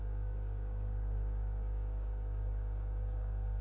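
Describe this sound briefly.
Steady low electrical hum with many even overtones, from the running fish-room equipment.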